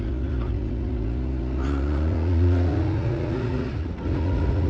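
2004 Suzuki GSX-R600's inline-four engine accelerating, its pitch climbing steadily for about four seconds. The revs drop briefly about four seconds in, then pick up again.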